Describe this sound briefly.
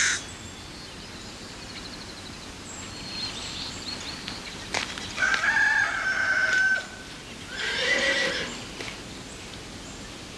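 Farmyard sounds.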